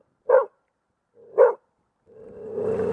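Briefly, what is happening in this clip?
A small dog barking sharply in short bursts, about nine single barks in groups with pauses between them, alarmed at driftwood floating in the river. Between the groups of barks, two stretches of wind buffet the microphone.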